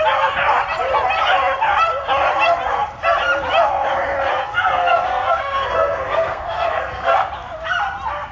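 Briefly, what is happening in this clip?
A pack of beagles in full cry, many hounds baying together over one another, running a freshly jumped rabbit.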